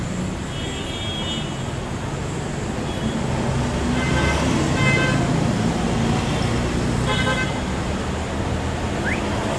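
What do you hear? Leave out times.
Steady city street traffic noise with several short car horn beeps.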